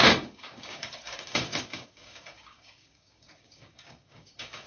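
Clicks and knocks of wires being worked free of the push-in terminals of a fluorescent light fitting's ballast, with the metal fitting being handled. One sharp click about a quarter second in, a few more around two seconds, and further clicks near the end.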